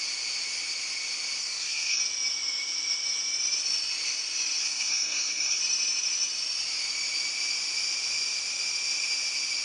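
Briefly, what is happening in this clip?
High, eerie 'hyuu, hyuu' whistling of air in an underground station's waiting room, which comes after an express train has rushed through the tunnel. Several whistling tones sound together and sag in pitch.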